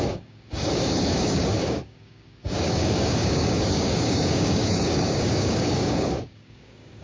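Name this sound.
balloon burner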